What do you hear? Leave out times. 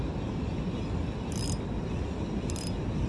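Spinning reel being worked against a hooked squid.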